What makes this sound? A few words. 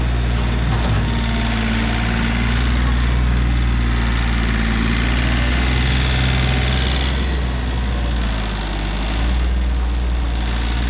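tractor engine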